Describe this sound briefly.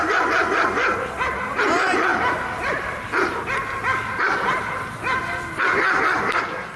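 A dog barking in quick runs of barks and single barks, over and over.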